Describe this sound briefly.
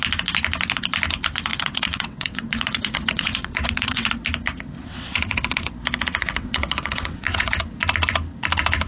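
Fast, continuous typing on a custom F1-8X mechanical keyboard with lubed Hyperglide MX Black linear switches, mounted plateless in a foam-dampened case.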